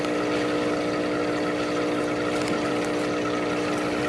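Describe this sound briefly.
Aquarium air pump humming steadily, with the air-driven filter bubbling in the tank.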